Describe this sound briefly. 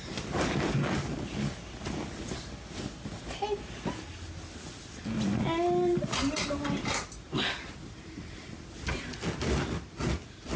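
Cotton bed sheets and a pillowcase being shaken out and handled: irregular rustles and flaps.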